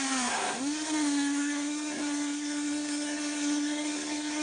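Countertop blender running, blending bananas, blueberries, goji berries, grated coconut and water into a smoothie. The motor pitch drops and briefly breaks about half a second in, then holds steady until it stops at the end.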